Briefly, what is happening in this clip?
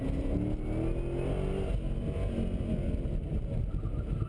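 2007 Corvette Z51's 6.0-litre LS2 V8 heard from inside the cabin, pulling hard and backing off over and over so that its note rises and falls again and again, with occasional tyre squeal as the car is thrown through the cones.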